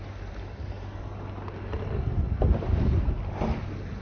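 Wind on the microphone over a low, steady motor drone, as from a launch running alongside a rowing double scull on flat water, with a couple of brief knocks past the middle.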